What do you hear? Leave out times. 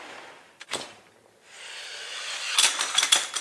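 Aluminum extrusion frame and hardware being handled during assembly.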